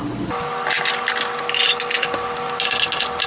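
Light clicks and rattles of speaker wires being handled and connected to the terminals of a small stereo amplifier, over a faint steady tone.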